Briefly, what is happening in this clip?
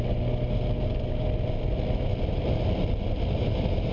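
Porsche 944's 2.5-litre inline-four engine running, heard from inside the cabin.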